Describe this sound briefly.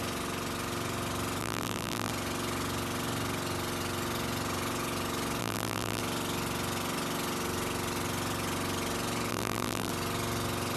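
Motorized outrigger boat's engine running steadily while under way, an even, unchanging drone with a steady hiss above it.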